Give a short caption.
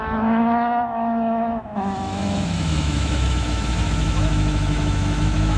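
Toyota Celica RA40 rally car's engine revving hard, its note climbing and dropping again and again as it drives through the gears.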